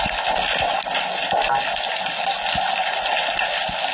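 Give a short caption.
Underwater reef ambience: a dense, steady crackle of tiny clicks, typical of snapping shrimp on a coral reef.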